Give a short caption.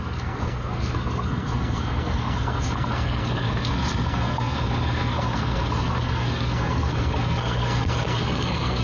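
Water swirling and splashing in a glass vortex water fountain, over the steady hum of its small water pump.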